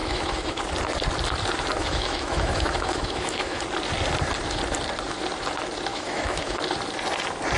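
Crunching on gravel with scattered sharp clicks and ticks, from a bicycle and its rider moving over a gravel track.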